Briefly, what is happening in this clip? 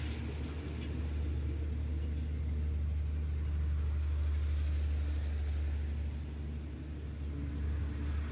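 Passenger coaches of an express train rolling past on the rails as it pulls out of the station.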